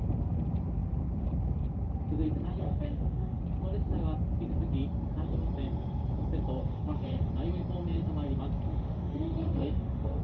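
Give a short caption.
Steady running rumble heard inside a JR 113-series electric train car, with people talking indistinctly throughout.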